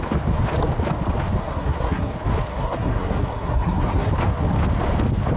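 Wind buffeting the microphone on a drifting boat: an uneven low rumble, with scattered light knocks.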